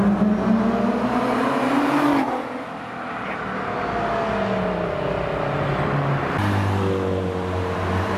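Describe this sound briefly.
Performance cars accelerating past one after another, engines revving up through the gears, the pitch rising and falling with each pass. The first is an Audi RS3's turbocharged five-cylinder pulling away.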